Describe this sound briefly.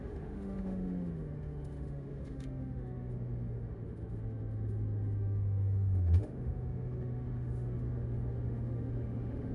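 2006 Honda Civic Si's four-cylinder engine running while the car is driven. Its note holds steady.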